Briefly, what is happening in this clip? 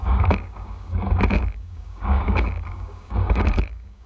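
Men's eight rowing shell under way, heard from a rigger.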